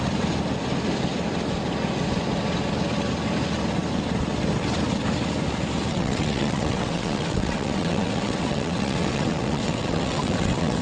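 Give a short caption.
Class 47 diesel-electric locomotive's Sulzer twin-bank V12 engine working hard under load, heard from just behind the engine as the train runs, with a few clicks of wheels over rail joints.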